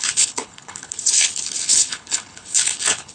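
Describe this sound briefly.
Brown paper wrapping of a small parcel crinkling and tearing as it is pulled open by hand, in irregular crackles.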